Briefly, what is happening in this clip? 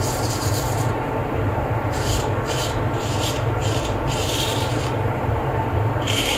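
Filarmonica Tridur 15/16 full-hollow straight razor cutting through lather and stubble on the neck in a dozen or so short strokes, each a brief scratchy rasp, some in quick pairs. This is the full hollow ground blade's crisp cutting sound, called a good old full hollow sound.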